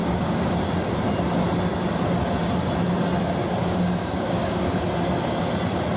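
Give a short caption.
CSX freight train of loaded tank cars rolling past close by.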